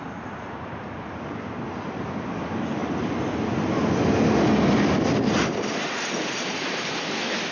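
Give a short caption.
Freight train with an EMD GP40-2 diesel locomotive passing close by: the locomotive's engine drones under the rumble of wheels rolling and clicking over the rails.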